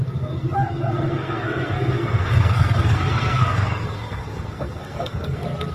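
Steady low engine rumble of background traffic, swelling as a vehicle passes about two and a half to four seconds in, with a few faint clicks near the end.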